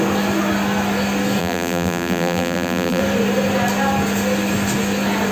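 Steady low electrical hum under faint background noise, with no clear speech.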